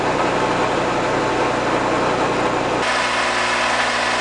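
Vertical milling machine running in back gear, its cutter spot-facing a bolt hole in a cast aluminium bracket. About three seconds in, the sound shifts abruptly: it turns brighter and a steady hum of several tones comes in.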